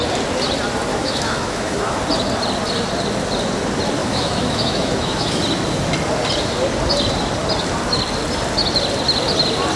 Mannheim, Deutschland - Statue de Wolfgang Heribert von Dalberg
Stadt, Menschen, Restaurants, Vögel, Wasser, Flugzeug, Urban